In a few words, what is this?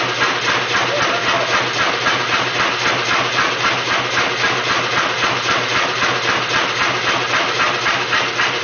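power hammer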